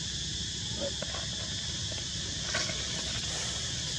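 Steady high-pitched drone of an insect chorus, with a few faint short clicks about a second in and again near the three-second mark.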